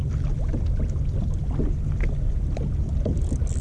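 Wind buffeting the microphone and choppy water slapping against a kayak hull, with scattered small clicks and knocks. Brief splashy hisses come at the start and again near the end.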